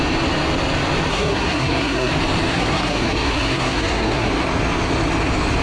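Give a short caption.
Cessna Citation XLS's twin Pratt & Whitney PW545 turbofans heard inside the cockpit, running steadily at low power with a high whine over a hum.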